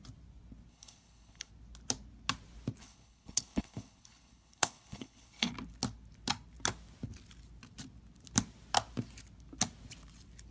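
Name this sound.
slime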